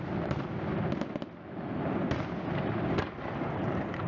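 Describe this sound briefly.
Aerial firework shells bursting in rapid succession.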